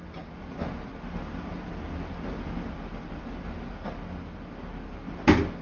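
A steady low background hum with a few faint taps, then one sharp knock near the end.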